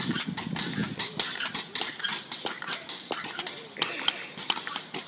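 Two pogo sticks bouncing on asphalt: a quick, uneven run of clacks as the tips strike the pavement, with a light metallic rattle from the sticks.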